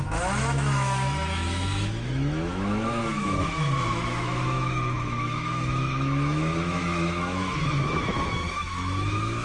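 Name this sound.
car drifting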